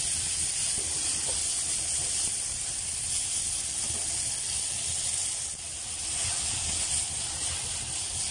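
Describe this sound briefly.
Red currants sizzling in a frying pan over a wood fire: a steady high hiss.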